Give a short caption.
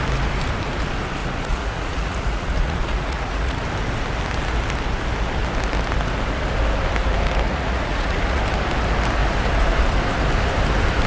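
Steady rain falling, an even hiss of drops, with a low steady rumble underneath.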